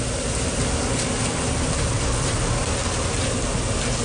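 Roasting potatoes sizzling in hot bacon fat in a glass baking dish, a steady hiss, as they are turned with metal tongs. A sharp tick just after the start and a few faint ticks come from the tongs on the potatoes and dish.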